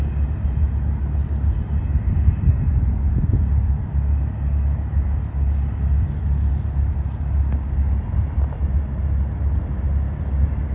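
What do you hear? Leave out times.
Aircraft engine noise on the airfield: a steady deep rumble.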